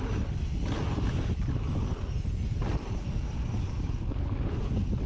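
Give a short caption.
Wind buffeting an action camera's microphone on a fast e-mountain-bike trail run, with tyres rumbling over the dirt and the bike rattling over bumps in many short knocks.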